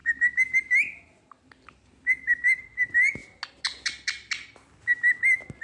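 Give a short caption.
Rose-ringed parakeet (Indian ringneck) giving runs of short, quick chirps at one steady pitch, several runs with pauses between, alternating with quick harsher notes.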